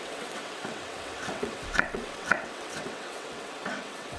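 Chef's knife chopping onion on a wooden cutting board: a few separate, uneven knocks of the blade on the board. A steady frying sizzle runs underneath.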